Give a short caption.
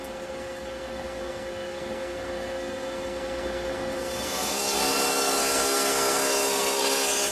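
Table saw with a stacked dado cutter running steadily, cutting rabbets into a plywood panel.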